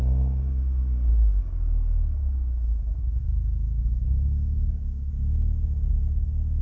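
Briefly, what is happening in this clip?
VW Golf 7 GTI Clubsport's 2.0-litre turbocharged four-cylinder engine heard through a Friedrich Motorsport 76 mm cat-back exhaust with front silencer.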